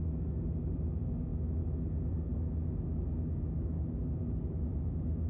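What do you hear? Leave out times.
Steady, loud jet engine drone heard inside the cabin of a Jetstar Airbus A320-family airliner, an unbroken low hum with a rushing noise over it.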